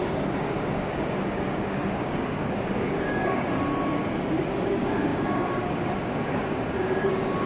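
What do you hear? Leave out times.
W7-series Shinkansen train running slowly into the platform and coming to a stop.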